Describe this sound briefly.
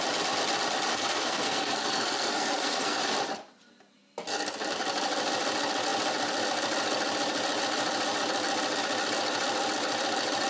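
Brother domestic electric sewing machine running steadily as it stitches fabric, with the rapid chatter of the needle.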